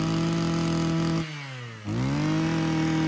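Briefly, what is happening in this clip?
Mitsubishi TL261 brushcutter's small two-stroke engine idling.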